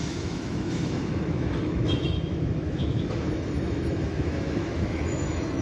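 Steady low rumble of city street traffic, engines running close by.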